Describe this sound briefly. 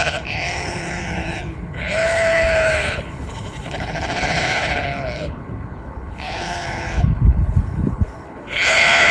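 Dorper sheep bleating repeatedly.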